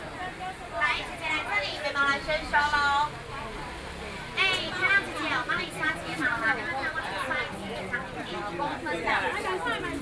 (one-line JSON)
{"title": "中山區集英里, Taipei City - traditional market", "date": "2014-04-27 11:24:00", "description": "Walking through the traditional market, Traffic Sound\nSony PCM D50+ Soundman OKM II", "latitude": "25.06", "longitude": "121.52", "altitude": "8", "timezone": "Asia/Taipei"}